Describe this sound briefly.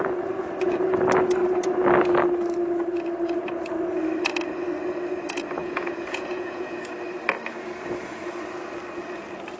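A steady, pitched drone with overtones from a moving vehicle, wavering slightly in pitch.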